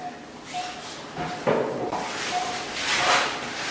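Operating-theatre patient monitor beeping with the pulse-oximeter pulse tone, one short steady beep about every 0.7 seconds. Two swells of rustling, handling noise come in about a third of the way in and again near the end.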